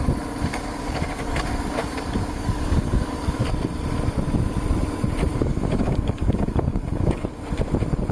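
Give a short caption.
BMW R1200RT motorcycle riding along a dirt road at a steady pace, heard from on board: a steady engine drone under heavy wind buffeting on the microphone.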